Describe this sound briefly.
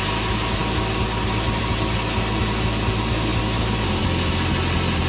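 Sawmill band saw running and cutting through a large squared timber: a steady low machine hum under the rasp of the blade in the wood.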